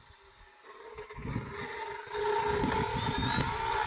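DeWalt 20V cordless drill driving a motorized equine dental float inside a horse's mouth: a steady motor whine that grows louder over the first two seconds or so, with rough grinding as the bit files the teeth. This is a routine float, smoothing down sharp enamel points on the cheek teeth.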